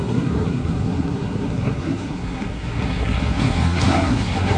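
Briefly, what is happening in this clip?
Diesel engines of a JCB 3DX backhoe loader and a Swaraj tractor running steadily while the backhoe digs earth and loads it into a tractor trolley.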